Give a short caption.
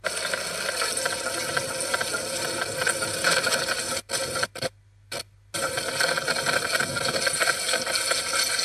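Noisy, scraping audio played back from a Betacam SP tape on a Sony BVW-35 recorder. It cuts out abruptly several times and comes back just as suddenly, over a steady low hum.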